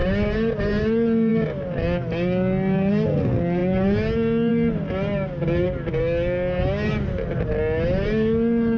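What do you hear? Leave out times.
Snowmobile engine heard from on board, revving up and down as the throttle is eased and opened again.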